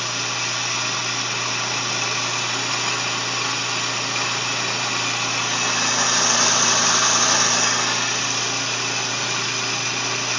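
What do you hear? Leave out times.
Bunn GVH bulk coffee grinder running, its motor driving 80 mm flat burrs through coffee beans.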